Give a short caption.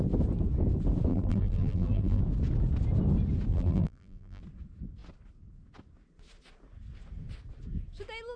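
Loud wind buffeting the microphone on an exposed snowy ridge.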